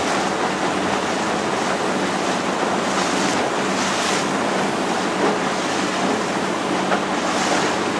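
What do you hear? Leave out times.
Small motor boat's engine running steadily under the rush of water along the hull, with wind buffeting the microphone and brief splashes now and then.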